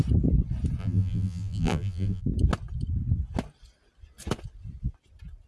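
Four sharp slaps on the hard, sand-crusted crust of a sand-baked flatbread, about one a second, as the sand is beaten off it. A short rustle comes at the start and a low rumble runs under the first slaps before fading out.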